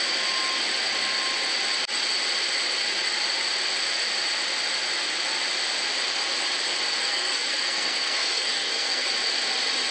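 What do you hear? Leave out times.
WerkMaster The Edge 110-volt planetary concrete grinder with its dust-extraction vacuum, running steadily as it grinds a concrete floor with 30-grit metal bond tools in the first, coarse grinding stage. The noise is loud and continuous with a faint high whine, shifting slightly at a few edit points.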